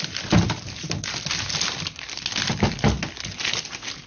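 Clear plastic bag crinkling as hands grip and turn the heavy inverter/charger wrapped in it, with two dull knocks, about half a second in and about three seconds in, as the unit bumps the table.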